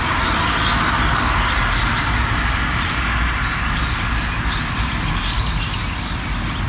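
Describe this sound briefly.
Outdoor ambience: a steady low background rumble with small birds chirping.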